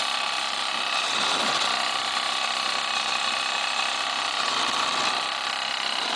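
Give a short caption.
Small two-stroke engine of a pocket quad (mini ATV) running under way with a steady high whine, easing off briefly a few times as the throttle is let off.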